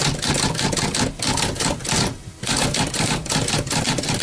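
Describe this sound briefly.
Typewriter keys being struck in a rapid run of clicks.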